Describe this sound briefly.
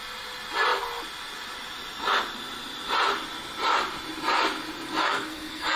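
Gauge 1 model of a Prussian T3 steam tank locomotive pulling away, its ESU LokSound 5 sound decoder playing steam exhaust chuffs over a steady hiss.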